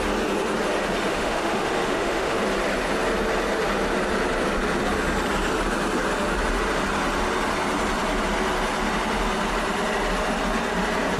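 Shark Ion robot vacuum running steadily across a hardwood floor, a continuous, not very loud hum of its motor and brushes. A brief click comes just before the end.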